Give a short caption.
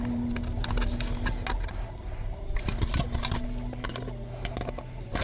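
Hand fluting pliers crimping flutes into the flange of a formed aluminum wing nose rib: faint, scattered clicks and squeezes of the tool with light rattles of the thin sheet, bunched in short runs.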